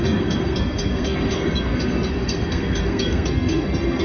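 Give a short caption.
Freight train cars rolling steadily past: a continuous rumble of steel wheels on the rails.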